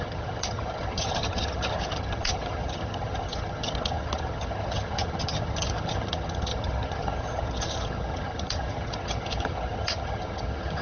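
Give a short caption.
Electrical wires being handled and joined in a plastic junction box, with a screwdriver: faint rustling with scattered sharp clicks and taps.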